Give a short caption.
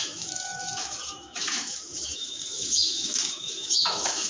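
A bundle of dry wheat stalks rustling as it is handled and shaken, in short repeated bursts.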